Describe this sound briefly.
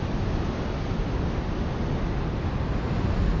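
Rough sea: waves surging and breaking, with wind noise on the microphone.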